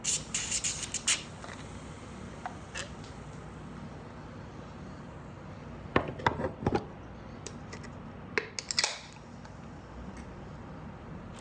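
Knife scraping and puncturing the side of an aluminium soda can to shotgun it, heard as three short clusters of scraping and clicks, each about a second long.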